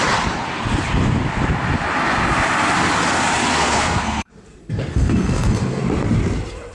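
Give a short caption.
Cars passing on a road.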